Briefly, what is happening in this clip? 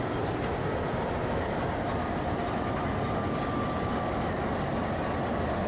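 Diesel-hauled freight train passing close by: locomotive engines running and wheels rolling over the rails with a clickety-clack, steady and loud throughout.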